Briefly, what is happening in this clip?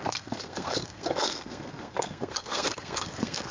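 Close-miked eating: wet chewing and biting with frequent sharp clicks and small crunches, as sauce-glazed roast meat is torn apart by gloved hands and eaten.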